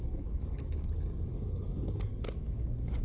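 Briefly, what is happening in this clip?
Skateboard wheels rolling on concrete pavement with a steady low rumble, broken by a few sharp clacks of the board against the curb ledge.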